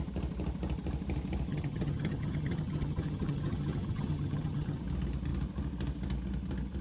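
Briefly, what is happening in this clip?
A Harley-Davidson Dyna's air-cooled V-twin, built out to 107 cubic inches with Woods 777 cams and a ported throttle body, idling steadily through its exhaust. Late on, a single throttle blip rises and falls.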